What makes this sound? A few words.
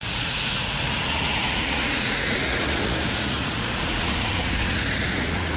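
tram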